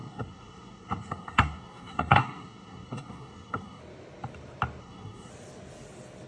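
A ceramic cat bowl knocking and clinking against its holder and the wooden table as it is wiped down with a paper towel: a string of irregular light knocks, loudest about one and a half to two and a half seconds in, stopping after about five seconds.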